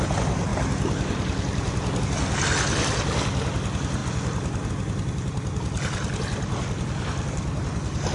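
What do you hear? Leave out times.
Steady low drone of an engine running, with a fast, even pulse.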